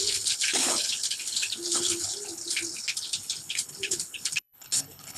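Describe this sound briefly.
Tadka of cumin, mustard seeds, garlic, red and green chillies and curry leaves crackling and spattering in hot oil as it is stirred in the pan.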